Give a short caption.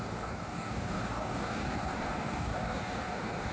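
Tractor engine running steadily while it powers a Kuhn Euromix I vertical feed mixer wagon unloading chopped grass feed, with the wagon's machinery noise on top.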